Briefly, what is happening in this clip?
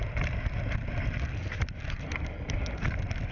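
Dog sled running over packed snow: a steady hiss and rattle from the sled, with low wind rumble on the microphone.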